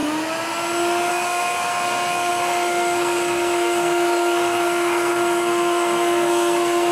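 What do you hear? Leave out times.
Table-mounted router with a rail-and-stile bit spinning up.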